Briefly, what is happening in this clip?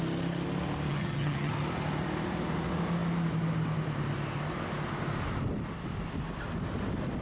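Tour buses passing on the road.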